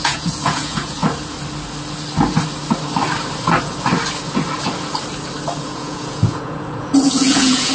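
Washing up at a kitchen sink: dishes and utensils clinking and knocking in short bursts, then the tap runs again about seven seconds in.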